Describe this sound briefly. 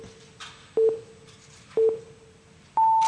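Time signal marking 14:46.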